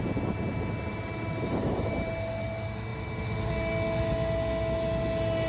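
Glider launch winch's engine running steadily under load as it hauls in the launch cable, a constant rumble with several held tones.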